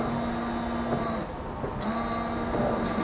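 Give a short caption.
A click.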